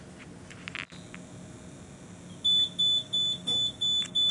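Tatra T3 tram's door warning signal beeping, a run of short high beeps about three a second, starting a little past halfway: the doors are about to close at a stop. A dull knock about a second in, over the low hum of the standing tram.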